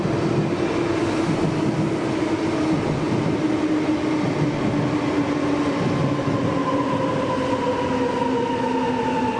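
DB double-deck Intercity 2 train with a Class 147 electric locomotive running into the station. The electric drive whine falls slowly in pitch over the rolling noise as the train slows.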